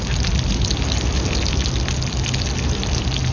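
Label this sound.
sizzling food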